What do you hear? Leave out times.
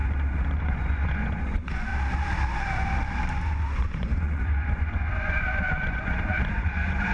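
BMW drift car's engine revving up and down while its rear tyres squeal through long, wavering slides, heard from a camera mounted on the outside of the car over a heavy low rumble.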